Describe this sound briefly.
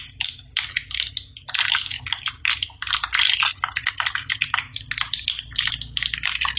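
Close-up handling of a rubbery anti-slip dashboard mat and a plastic phone-holder part being fitted into it: irregular crackling, rubbing and squishing.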